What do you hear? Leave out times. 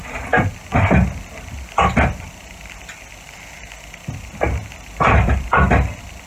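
Hammer knocking on an old wooden loft joist to work nails out of it: a series of sharp, irregular blows in groups of two or three.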